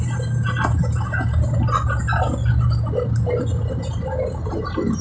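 Steady low drone of a city bus's engine and road noise, heard from inside the moving bus, with faint scattered noises over it.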